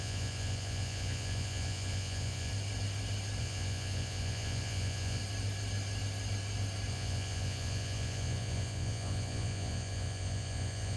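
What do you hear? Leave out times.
Canadian National diesel-electric freight locomotives idling: a steady low engine hum with a rapid pulse, with a high-pitched whine and hiss over it.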